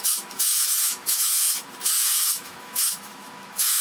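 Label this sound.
reciprocating saw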